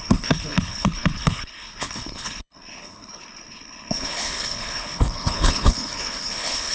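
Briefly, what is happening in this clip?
Night insects keep up a steady high-pitched trill that drops out briefly a few times.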